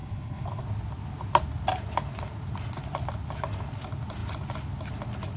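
Linesman's pliers twisting electrical wires together for a splice: a run of small metallic clicks and ticks, the sharpest about one and a half seconds in and lighter ones after, over a faint low hum.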